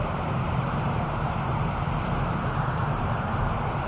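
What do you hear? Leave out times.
Steady road noise of a car driving on the freeway: a low rumble with a hiss above it, unbroken throughout.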